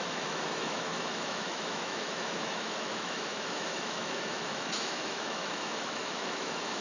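Steady machinery noise from a factory floor lined with industrial machines running, with one sharp click about four and a half seconds in.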